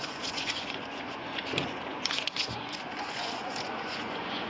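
Steady outdoor background noise, with a few faint clicks and scuffs about two seconds in.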